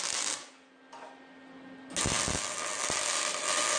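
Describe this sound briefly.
Electric arc welding on steel: a steady crackling sizzle, the fast-frying-bacon sound of a well-set arc.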